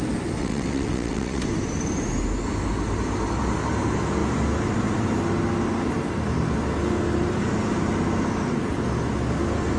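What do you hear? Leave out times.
Volvo VNL860 semi-truck's D13 inline-six diesel running under way, its low engine note shifting in pitch a few times as it pulls.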